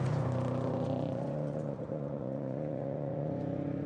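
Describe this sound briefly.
Subaru Liberty RS Turbo's turbocharged flat-four engine driven hard past the roadside. Its pitch climbs and drops again and again through acceleration and gear changes as the car comes by on several passes.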